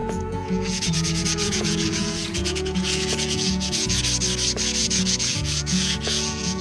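A hand-held abrasive pad scrubbed rapidly back and forth over the top of a bare skateboard deck, a fast rasping sanding of the surface before new grip tape goes on. It starts about half a second in and stops shortly before the end.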